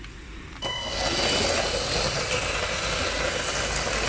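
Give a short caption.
LEGO train motor running in three spurts, starting and stopping as the train is driven along plastic track.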